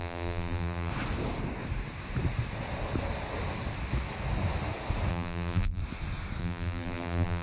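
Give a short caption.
Steady roar of Seljalandsfoss waterfall close by, its water crashing into the plunge pool, with gusts of wind and spray buffeting the microphone.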